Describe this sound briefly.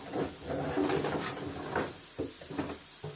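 Scattered sharp knocks and clicks of things being handled in a kitchen.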